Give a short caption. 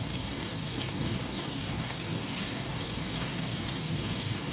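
Food sizzling steadily in a frying pan on the stove.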